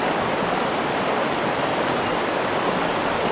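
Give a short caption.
Mountain river water rushing steadily and continuously.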